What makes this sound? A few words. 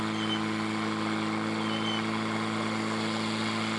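fire pump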